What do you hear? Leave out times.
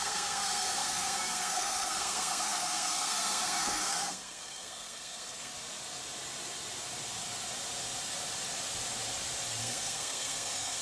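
Steam tank locomotive No. 9351 standing and venting steam.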